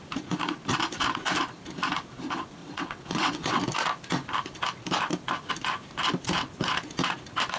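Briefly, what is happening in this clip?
Irregular light clicks and taps of small plastic and metal parts being handled as a twin-bell alarm clock is taken apart, with needle-nose pliers working inside its case.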